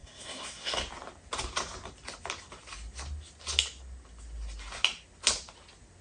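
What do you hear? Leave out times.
Paper and card packaging of a watch band being handled and opened by hand.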